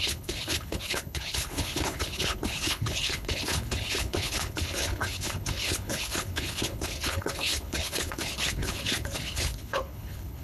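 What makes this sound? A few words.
mortar and pestle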